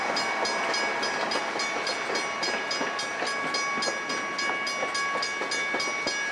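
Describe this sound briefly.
Napa Valley Wine Train passenger cars rolling past on the rails.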